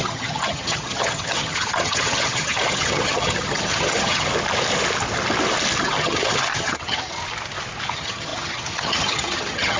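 Footsteps wading through shallow floodwater, with repeated splashes and sloshing over a steady wash of water noise. The sound drops off abruptly near the end.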